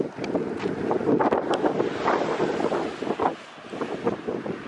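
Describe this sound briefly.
Wind buffeting the microphone in irregular gusts.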